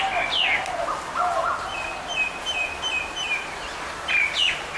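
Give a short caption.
Birds chirping and calling in quick short chirps, over lower wavering notes.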